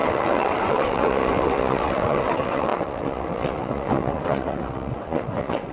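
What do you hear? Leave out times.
Peckett tank steam locomotive and its carriage passing close by, hissing steam, with wheels clicking over the rail joints.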